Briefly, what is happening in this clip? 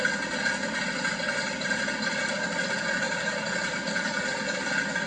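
Recorded aircraft engine idling steadily, played by a toy pedal plane's built-in sound system.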